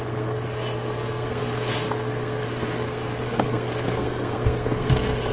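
Infrared electric fireplace heater running on its low setting: a steady hum from its blower fan, with a faint steady tone above it. A few low bumps come near the end.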